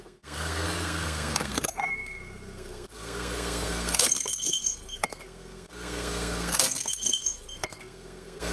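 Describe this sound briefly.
A car engine running low while its tyre rolls over objects, with sharp cracks and crunches as they break under it. The sound comes in about five short takes, each cut off abruptly before the next begins.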